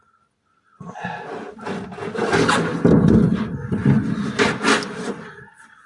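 Rubbing and scraping with a few light knocks, starting about half a second in and stopping near the end, as the truck's gearbox is eased along so its splined input shaft lines up with the clutch disc hub.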